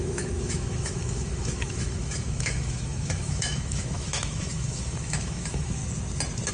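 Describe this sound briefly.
Horseshoe crab grilling on a metal grate over an open fire.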